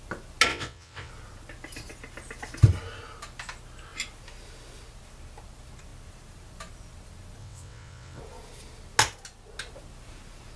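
Tools and metal engine parts of a two-stroke blower engine clinking and knocking on a workbench during teardown. The scattered clicks and taps include two sharper knocks, about three seconds in and about nine seconds in.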